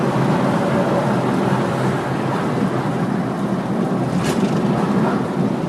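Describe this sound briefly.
Steady road and engine noise heard inside a moving car's cabin.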